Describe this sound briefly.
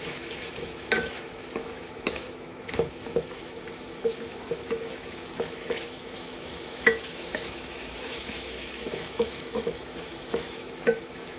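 Tomato gravy sizzling in a nonstick wok.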